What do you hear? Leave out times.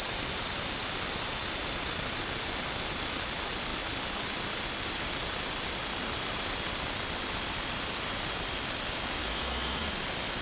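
Steady high-pitched electrical whine over a constant hiss. The whine holds one tone with a fainter, higher one above it, and creeps very slightly up in pitch.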